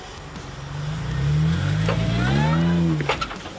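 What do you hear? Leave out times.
Jeep engine revving up in a burst and dropping back, as in rock crawling, with a few sharp knocks.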